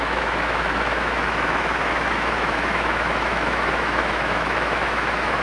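Electric fan running steadily on its second speed setting: an even rush of air with no change in level.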